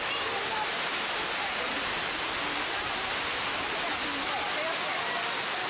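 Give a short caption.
Steady rush of a waterfall pouring onto rocks into a shallow stream, with faint voices of people talking in the background.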